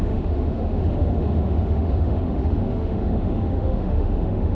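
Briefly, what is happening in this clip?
Steady low road rumble inside a car cruising at highway speed: tyre and wind noise heard through the cabin.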